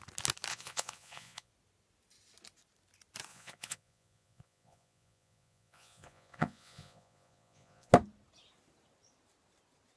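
Plastic food packaging crinkling in two short bursts, followed by two sharp knocks on a hard surface about a second and a half apart, the second the louder.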